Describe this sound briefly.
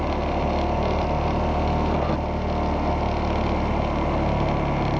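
ATV engine running steadily under load while its front plow blade pushes through deep snow.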